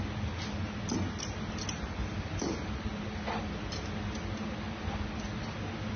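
Kitchen scissors snipping and clicking, with two louder sharp snaps about a second and a half apart and a few lighter clicks between and after, over a steady low hum.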